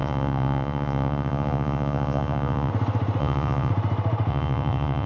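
Single-cylinder motorcycle engine idling steadily with an even, fast low pulse, just after being started.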